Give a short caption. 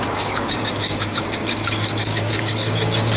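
Bamboo matcha whisk brushing rapidly back and forth in a matcha bowl, a faint, fast scratchy swishing as the powdered tea is whisked with water.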